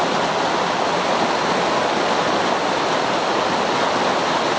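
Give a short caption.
Mountain stream running high, rushing white over boulders and small cascades: a steady, unbroken rush of water.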